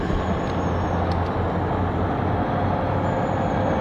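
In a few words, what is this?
truck engine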